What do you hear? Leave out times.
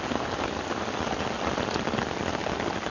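Heavy rain falling steadily on an umbrella overhead and on a lake surface, with many separate drops striking the umbrella fabric close by.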